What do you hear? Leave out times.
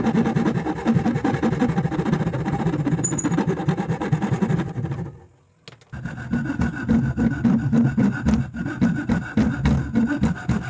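Hand saw cutting through a wooden block with quick back-and-forth strokes, in three bouts separated by short pauses.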